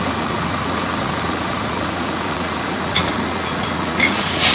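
Engine of a moored canal work boat idling steadily, with a few short metallic clinks about three and four seconds in.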